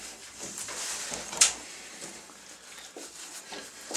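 Hands rubbing shampoo into a wet dog's fur: soft scattered rubbing and small clicks, with one brief sharp sound about one and a half seconds in.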